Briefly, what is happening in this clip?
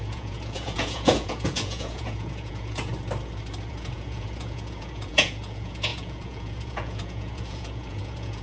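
A pan of chicken and vegetables steaming on the stove, with a soft even hiss over a steady low hum, broken by a few sharp clinks and knocks.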